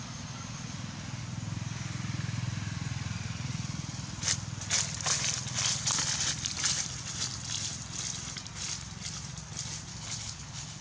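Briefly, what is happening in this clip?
Outdoor ambience.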